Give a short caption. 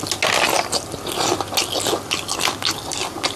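Crispy KFC fried chicken being bitten and chewed close to a clip-on microphone: irregular crunches of the breaded coating with chewing between.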